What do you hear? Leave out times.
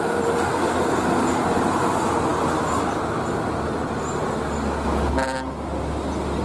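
Heavy diesel trucks driving past one after another, engines running steadily.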